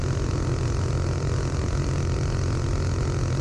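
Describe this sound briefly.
A go-kart's Honda 5.5 hp single-cylinder four-stroke engine running hard at speed, heard from on board, under a steady rush of wind and tyre noise over dirt and gravel.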